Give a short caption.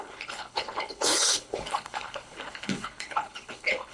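A person slurping thick udon noodles in noisy sucking bursts.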